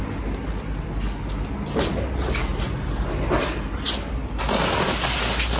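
Aluminium foil wrapping on insulation boards crinkling and rustling as it is handled, in short strokes and then a longer, louder rustle about four and a half seconds in, over a steady low hum.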